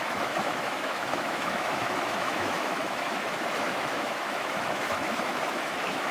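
Shallow mountain stream rushing and splashing over rocks, a steady, even water noise.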